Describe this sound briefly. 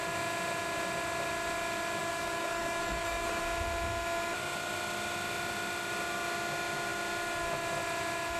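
Small 36-volt electric forklift's hydraulic pump motor whining steadily while the carton clamp is worked.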